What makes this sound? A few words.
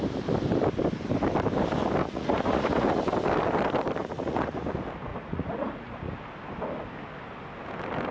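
wind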